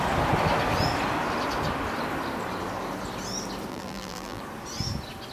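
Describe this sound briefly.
Small birds chirping, many short high chirps scattered throughout, over a steady low hum.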